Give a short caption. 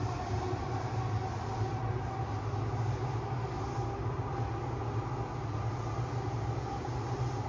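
Metro train running, heard from inside the carriage.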